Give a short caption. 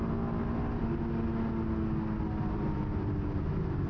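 A 2008 Honda S2000's 2.2-litre four-cylinder engine with an aFe Takeda intake, heard inside the cabin while driving.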